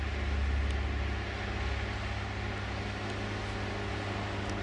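Steady drone of a single-engine propeller aircraft flying overhead, with a deeper low rumble in the first second or so that then settles to an even hum.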